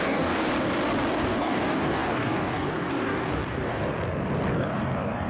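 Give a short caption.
Four F-16 Fighting Falcon jets flying over in formation on afterburner: a loud jet roar whose pitch sweeps down as they pass.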